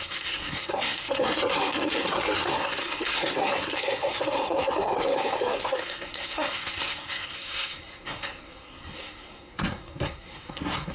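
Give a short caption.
Fresh cranberries poured into a plastic Vitamix blender jar, hitting the jar and each other in a long rattle of quick clicks.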